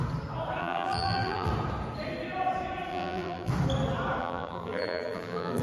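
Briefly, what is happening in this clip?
Several sharp thumps of a volleyball being played, echoing in a large gym hall.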